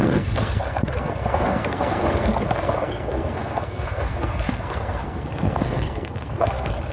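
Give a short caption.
Wind buffeting the microphone as a steady rumble.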